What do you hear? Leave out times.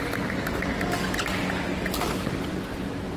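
Indoor badminton hall ambience: a steady low hum under scattered quick clicks and squeaks of shoes and shuttles on the courts.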